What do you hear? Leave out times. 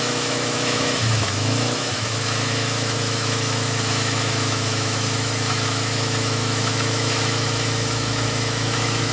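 Off-road 4x4 jeep's engine running steadily at low revs.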